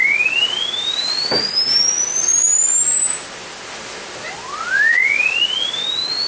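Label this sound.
test tone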